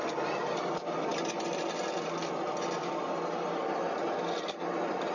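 Steady rattling hum of a machine running in the workshop, with a few light metal clicks from the tyre clamp's bolts being handled.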